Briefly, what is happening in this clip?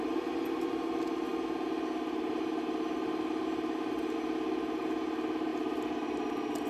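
Golf cart driving slowly at a steady speed, its motor running with an even hum.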